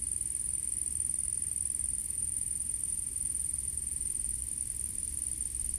Cvrčci na louce nad Václavicemi